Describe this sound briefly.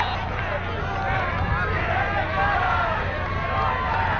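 Football crowd shouting and cheering, many voices overlapping, over a steady low hum.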